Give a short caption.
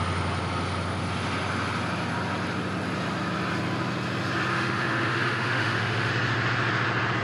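Diesel locomotive pushing a commuter train away from a station stop.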